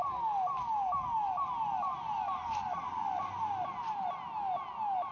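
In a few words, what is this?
siren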